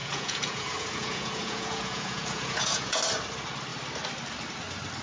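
Capacitor-run ceiling fan motor, switched on without its blades, running with a steady low hum as its body spins. A single short, loud clatter about three seconds in.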